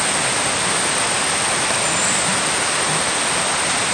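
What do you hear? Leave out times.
Forest ambience: a steady high-pitched insect chorus over an even hiss.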